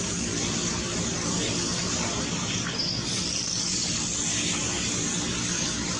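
Outdoor background noise: a steady low hum under a steady high hiss, with a few faint chirps.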